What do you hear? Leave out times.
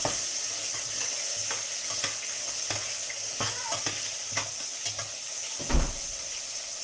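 Onion, garlic, lemongrass and tomato sizzling as they sauté in a stainless steel pot, stirred with a metal spatula that scrapes and taps against the pot.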